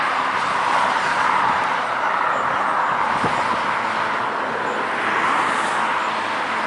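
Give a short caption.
Road traffic and a landing jet airliner.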